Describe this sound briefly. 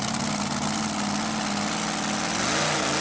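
Supercharged engine of a tractor-pulling vehicle running at a steady note.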